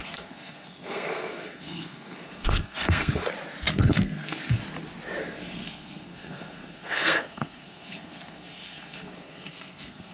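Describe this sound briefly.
A person moving through scrub: footsteps and rustling with several short sharp knocks.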